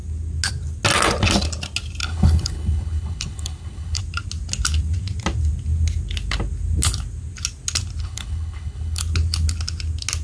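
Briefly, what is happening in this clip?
Plastic Lego pieces clicking and rattling as they are handled and pressed together, in irregular sharp clicks over a steady low hum.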